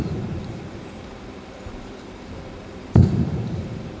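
Two steel-tip darts thudding into a Unicorn bristle dartboard, one right at the start and the second about three seconds later, each followed by a short echo.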